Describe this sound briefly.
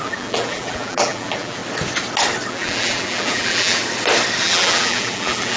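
Small dog gnawing a foam pool noodle: irregular sharp clicks of teeth biting into the foam, about six of them.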